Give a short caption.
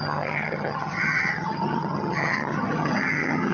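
Crows cawing.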